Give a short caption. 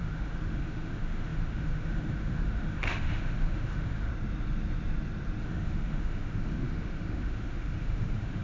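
Nissan GT-R driving, a steady low rumble of engine and road noise.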